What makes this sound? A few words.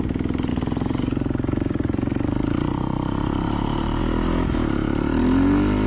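engine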